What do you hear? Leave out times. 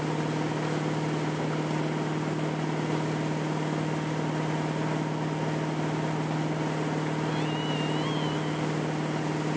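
A motorboat engine running at a steady cruising speed while towing riders, a constant low drone with no change in pitch, over a continuous rush of wake water.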